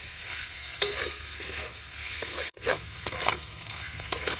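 Paneer bhurji being stirred and mixed in a steel kadhai with a spatula: irregular scrapes and knocks of the spatula against the pan over a steady sizzle of the frying masala. The sound drops out for an instant just after halfway.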